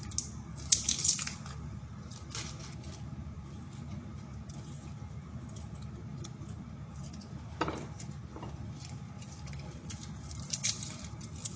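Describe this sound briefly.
Dry, papery garlic skins crackling and tearing as cloves are peeled with a small knife: scattered irregular crackles and scrapes over a steady low hum.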